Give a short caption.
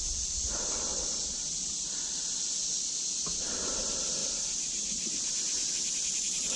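Steady high-pitched insect chorus, crickets or katydids in the grass meadow, over the riding noise of a mountain bike on a dirt singletrack.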